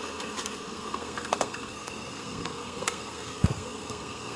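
Scattered plastic clicks and knocks as an inkjet printer's power supply module is pried out of its bay in the printer's plastic underside, a few sharp ticks spread over a steady hiss.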